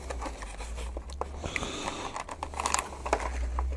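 A clear plastic blister pack being peeled open and handled, its card backing tearing away, with irregular crinkling and small plastic clicks and crackles throughout.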